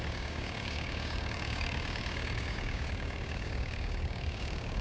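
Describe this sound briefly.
Diesel tractor engines working steadily under load while pulling mounted ploughs through the soil.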